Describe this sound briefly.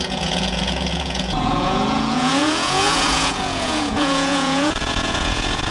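Ford F100 pickup's engine and exhaust revving and pulling hard, its pitch climbing and dropping several times as it accelerates and eases off.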